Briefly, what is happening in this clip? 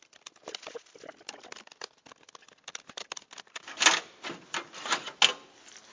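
Irregular clicking and ticking of hand work with a screwdriver on a sheet-metal exhaust vent hood mounted in corrugated plexiglass.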